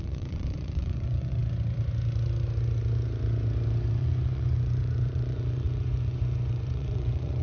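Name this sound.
engine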